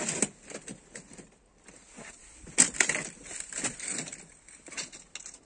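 Footsteps crunching over rubble of broken concrete blocks and debris, in irregular crunches and clicks.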